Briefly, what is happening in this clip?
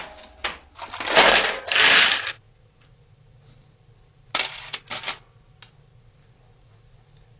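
Loose small metal parts, such as bearings, bolts and washers, clinking and clattering in a plastic bin as hands rummage through them.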